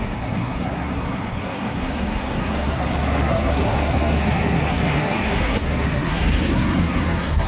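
A pickup truck drives past close by: engine and tyre noise swells and then falls away, over a low rumble of road traffic and wind on the microphone.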